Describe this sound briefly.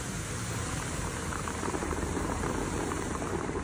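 Steady rushing of the Dubai Fountain's water jets spraying, under a low rumble of wind on the microphone.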